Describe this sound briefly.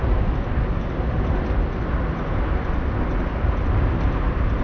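Street noise heard from a moving bicycle in city traffic: a steady low rumble of wind on the microphone with traffic around.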